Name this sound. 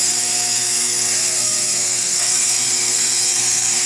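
cordless drill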